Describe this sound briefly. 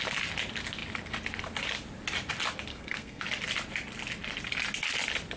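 A small printed candy wrapper being picked at and torn open by fingers.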